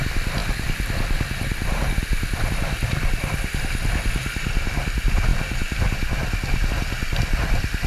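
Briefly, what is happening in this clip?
Steady footsteps of a person walking on a soft, muddy dirt path, a regular run of dull steps, with a small stream running alongside.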